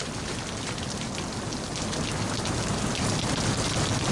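Steady rain falling, with scattered drips ticking on hard surfaces; it grows a little louder toward the end.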